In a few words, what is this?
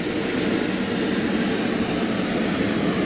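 jet turbine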